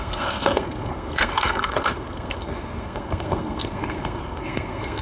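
Clicks and taps of a small die-cast toy truck and its cardboard box being handled and set down on a wooden table, in two short clusters in the first two seconds, then only a few faint ticks.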